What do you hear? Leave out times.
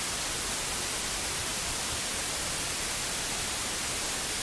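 Steady static hiss, even and unchanging, strongest in the high end, with no other sound: the recording's noise floor.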